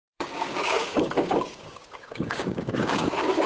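After about half a second of silence at an edit, water splashing and sloshing around canoes, with knocks and clatter against a canoe hull.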